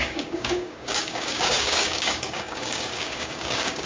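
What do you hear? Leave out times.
Clear plastic bags of diamond-painting drills being handled and set down.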